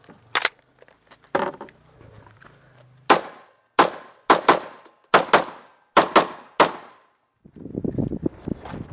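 AR-15 carbine firing about nine sharp, loud shots over three and a half seconds, several in quick pairs, with a few small clicks of handling before them. Near the end a low rumbling noise starts as the shooter moves.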